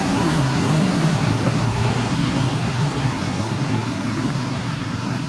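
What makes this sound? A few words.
background noise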